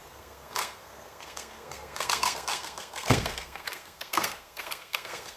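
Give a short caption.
Irregular knocks and clicks.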